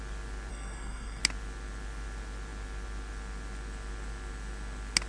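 Two computer mouse clicks, about four seconds apart, over a steady low electrical hum.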